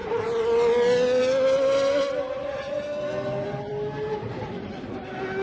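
Honda V12 of a 1991 McLaren-Honda Formula One car at full throttle, its high-pitched note climbing steadily for about three seconds as the car accelerates. The note changes about two seconds in and runs lower and a little softer toward the end as the car slows.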